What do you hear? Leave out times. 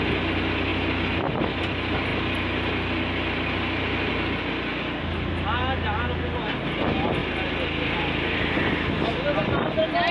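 Steady hum of a moving road vehicle with passing traffic, heard from inside an open-sided vehicle, with indistinct voices now and then.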